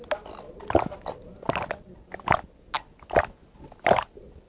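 A person gulping water from a plastic bottle, with a series of swallows a little more than one a second.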